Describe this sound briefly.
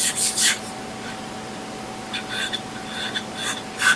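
Natural hog-bristle filbert brush scrubbing oil paint onto a smooth, gesso-primed aluminium composite panel: faint, quick rubbing strokes.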